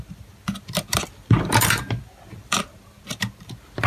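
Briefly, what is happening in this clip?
Irregular small clicks and taps of a precision screwdriver and fingers working on the opened metal-and-plastic chassis of a Sony WM-FX811 cassette player as a replacement motor is fitted.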